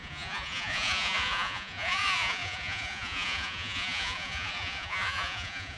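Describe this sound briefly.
Dense chorus of many birds chirping and squawking over one another, growing louder at times, typical of the outback evening gathering at dusk.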